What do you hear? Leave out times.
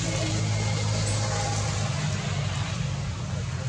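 A steady low hum, like a motor running, with people's voices in the background.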